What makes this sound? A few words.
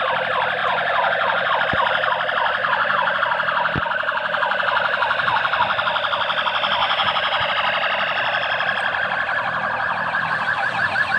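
police siren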